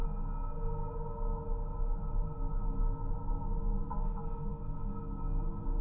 Geophone attached to trolleybus pole